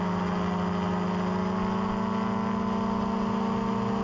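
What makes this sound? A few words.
aircraft engine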